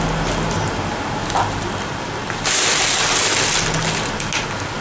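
Hands shelling fresh green pods: faint rustling and small snaps, with a louder crackling rustle about three seconds in.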